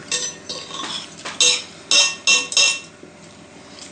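Steel knife and fork scraping and clinking against a china plate as a pastry steak slice is cut. A few light scrapes come first, then four sharp, ringing clinks in quick succession around the middle.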